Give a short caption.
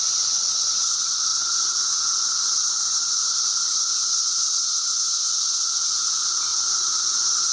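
Chorus of many Brood XIII seventeen-year periodical cicadas singing together: a loud, steady, unbroken high hissing whine over a lower steady droning tone.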